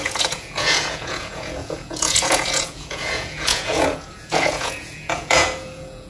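A ladle stirring and scraping through milky tea in a steel pan, with a few knocks against the pan. The loudest knock comes about two-thirds through and rings briefly.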